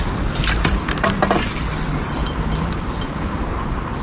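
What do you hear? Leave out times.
A low rumble of wind on the microphone.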